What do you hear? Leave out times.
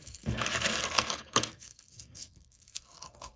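Small smooth magnetic ferrite pebbles clattering and crackling as a clump of them is squeezed and kneaded in the hands.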